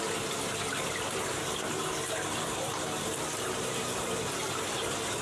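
Steady splashing of churning water in a large aquarium tank, with a drinking glass dipped in and tank water poured into a plastic fish bag a little at a time, to acclimatise the fish to the tank water.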